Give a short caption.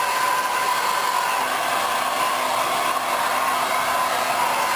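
Handheld hair dryer running steadily, blowing air through damp hair. A steady whine sits over the rush of air.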